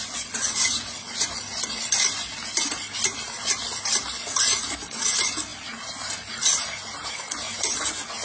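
Wire balloon whisk beating egg yolks, sugar and cornstarch into a thick paste in a stainless steel pan, the wires scraping and clicking against the metal in quick, irregular strokes, about two or three a second.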